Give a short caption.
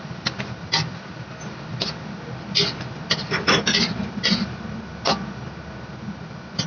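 Metal spatula scraping and clicking against an aluminium wok as fried eggs are turned in sauce.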